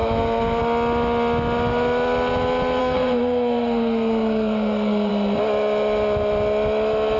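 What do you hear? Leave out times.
Sport motorcycle engine heard onboard at speed, its pitch climbing steadily between gear changes, with sudden drops on shifts.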